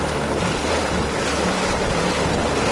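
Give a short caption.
Steaming mud pot: a steady rushing, churning noise of venting steam and boiling mud, with irregular low rumbling and wind on the microphone.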